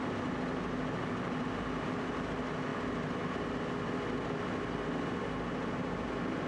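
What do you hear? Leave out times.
Tour boat's engine running steadily while under way: an even, loud drone with a constant hum that does not change.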